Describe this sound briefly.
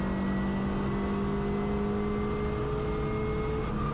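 Suzuki Swift 1.3 GTi rally car's four-cylinder engine heard from inside the cabin, running hard at speed with a steady note.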